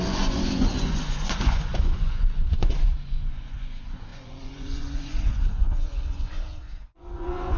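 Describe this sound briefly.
Race car engines running hard at speed, their pitch shifting over heavy low rumble.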